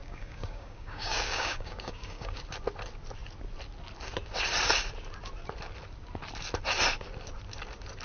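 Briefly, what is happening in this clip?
Close-up slurping of spicy noodles: three long slurps, with small chewing and mouth clicks between them.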